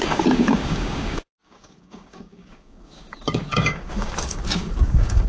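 Several light taps and knocks over wind noise, then the sound cuts out to near silence for about two seconds, then more soft taps and clatter.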